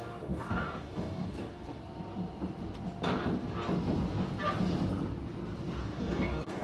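Thunderbird limited express electric train running at speed, heard from inside the passenger cabin: a steady rumble of wheels on the rails with faint whining tones and a couple of knocks. A voice begins right at the end.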